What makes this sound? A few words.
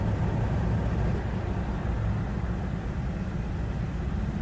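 diesel locomotive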